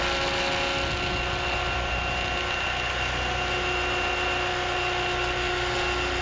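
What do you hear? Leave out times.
Align T-Rex 600 ESP electric RC helicopter in flight, heard from a camera mounted on the helicopter itself: a loud, steady rotor drone with several held whining tones over it.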